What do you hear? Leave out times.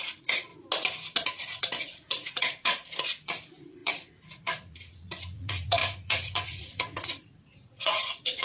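Plastic food processor bowl knocking and scraping against a stainless steel mixing bowl as ground broccoli is emptied out: a run of irregular sharp knocks and clatters.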